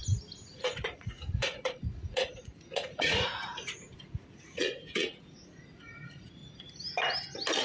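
Stainless steel pot, bowl and cup clinking and knocking as a pot is set on a wood-fired clay stove. A series of separate clinks, the loudest about three seconds in.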